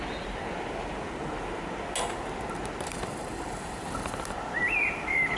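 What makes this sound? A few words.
ambience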